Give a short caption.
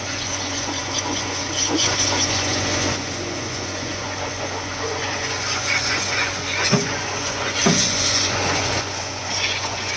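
Electric high-pressure washer pump running with a steady hum while its water jet hisses against a mud-caked tractor canopy, blasting the mud off.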